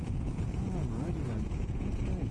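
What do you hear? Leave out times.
BMW F800GS parallel-twin motorcycle engine running steadily at cruising speed, with wind noise on the microphone.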